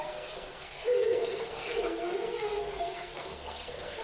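Water splashing in a small tiled bathroom as a plastic mug of water is poured over a child during a bucket bath.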